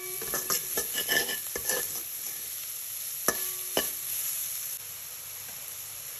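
A metal spoon stirring and scraping chopped onion and garlic frying in olive oil in a stainless steel pan, with a steady sizzle underneath. The spoon clicks and scrapes against the pan, some hits ringing briefly, and stops about three and a half seconds in, leaving the sizzle.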